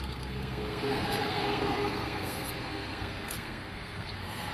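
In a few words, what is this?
cutlery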